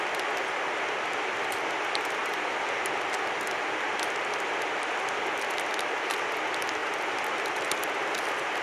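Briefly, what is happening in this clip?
A river rushing steadily, an even wash of water noise.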